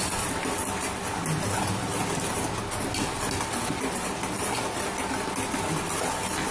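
Wire whisk stirring dry seasoned flour in a stainless steel bowl: a steady run of even scraping strokes, with the wires clicking against the metal side.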